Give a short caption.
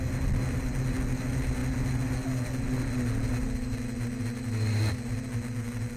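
A tricopter's electric motors and propellers hum steadily, heard close up from a camera on the craft, over a rushing hiss.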